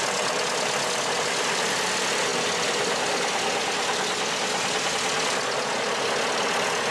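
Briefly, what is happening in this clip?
Truck-mounted wood chipper chipping whole logs fed in by a crane grapple: a loud, continuous grinding, shredding noise.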